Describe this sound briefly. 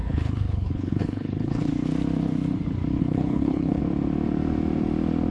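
Motorcycle engine running steadily under way, dropping briefly in pitch and level a few times as the throttle is eased or a gear changes, with a few sharp clicks and clatters.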